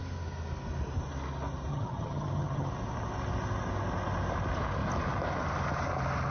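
NSU Ro 80's twin-rotor Wankel engine running at low speed as the car approaches and grows louder, with a few short crackles of tyres on gravel in the second half.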